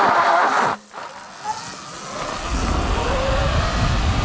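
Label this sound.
electric dirt bike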